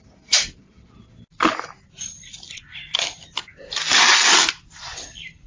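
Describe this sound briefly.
Scattered short crunches and scrapes of hands working materials.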